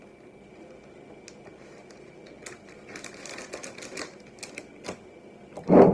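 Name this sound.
plastic bag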